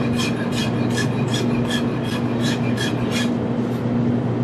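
Bob Kramer Essential Series 10-inch chef knife slicing chives against a wooden cutting board: an even run of short, crisp chops, about three a second. The chopping stops a little past halfway through, with one last cut shortly after.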